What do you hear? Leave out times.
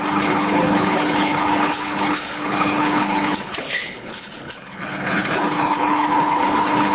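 Steel-strip straightening and cut-to-length machine with a pneumatic press running: a steady machine hum with held tones.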